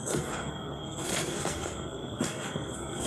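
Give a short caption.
Two kitchen knives chopping cooked meat on a cutting board.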